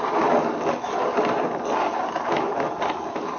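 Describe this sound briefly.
Plastic cups being slid and shuffled across a tile floor.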